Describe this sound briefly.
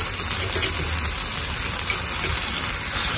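Takoyaki batter sizzling in a takoyaki pan while a metal-tipped pick turns the balls, with frequent small scrapes and taps of the pick against the pan.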